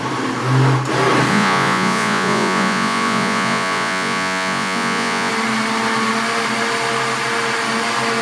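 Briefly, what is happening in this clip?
Countertop blender running steadily, blending chopped carrots with eggs, oil, milk and sugar into a thin carrot-cake batter.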